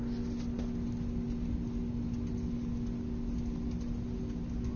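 Steady drone inside an airliner cabin on the ground: a low rumble with a constant hum, with a few faint clicks of handling near the phone.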